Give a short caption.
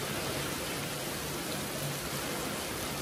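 Heavy rain pouring steadily onto a flooded paved yard, an even unbroken hiss and patter.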